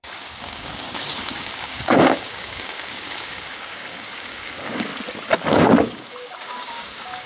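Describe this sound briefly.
Water sloshing and trickling as laundry is washed, with three louder sudden sounds.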